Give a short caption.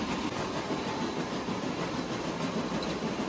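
Rotary wire braiding machines running, a steady, dense mechanical clatter of their bobbin carriers weaving copper wire into braid.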